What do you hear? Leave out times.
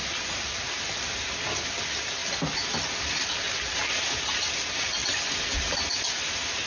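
Meat sizzling steadily on a tabletop grill plate, with scattered light clicks of tongs and chopsticks against the grill and dishes.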